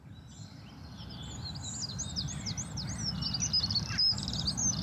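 Several birds singing, a dense run of quick chirps and warbling phrases over a low background rumble, fading in over the first couple of seconds.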